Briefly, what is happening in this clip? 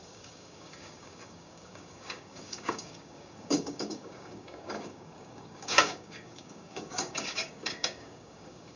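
Clinks, taps and knocks of a steel bandsaw blade, clamps and metal tools being handled and set on a wooden workbench.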